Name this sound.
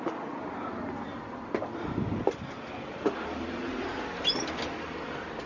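footsteps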